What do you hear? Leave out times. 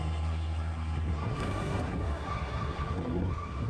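Diesel freight locomotive running at low speed as it creeps toward the crossing, a heavy low engine rumble.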